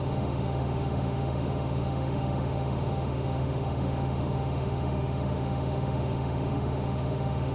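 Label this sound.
washing machine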